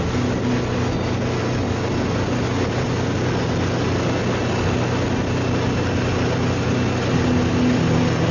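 Motorboat engine running steadily at speed, with water rushing past the hull.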